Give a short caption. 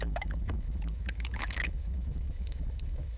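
Camera going under the sea surface.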